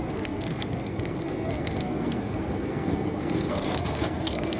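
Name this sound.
blister pack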